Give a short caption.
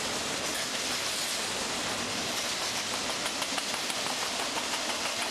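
Double-stack container cars of a long freight train rolling past close by: a steady rush and rumble of steel wheels on rail.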